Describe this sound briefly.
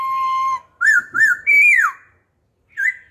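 A caged black-throated laughingthrush singing: loud, varied whistled phrases with short pauses between them. It gives a sharp down-slurred whistle, a quick run of three notes, slurred notes, a held steady whistle, and rising and falling notes.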